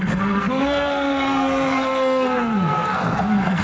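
A man's raised voice calling out, holding one long drawn-out note for about two seconds before it drops away.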